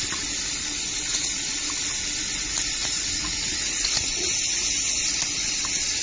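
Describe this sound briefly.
Knife cutting green onion stalks against an aluminium plate, faint taps over a steady hiss.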